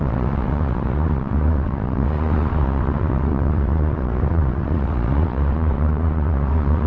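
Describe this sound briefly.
Steady road traffic noise from cars driving past on a multi-lane highway, with a constant low hum underneath.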